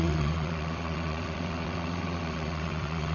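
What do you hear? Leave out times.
Caterpillar 305E mini excavator's 41 hp diesel engine running steadily under the hydraulics as the arm and bucket are worked.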